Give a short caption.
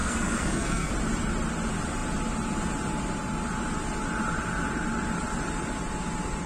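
MTR Tung Chung line K-Train running at speed between stations: a steady rumble and rush of the moving train.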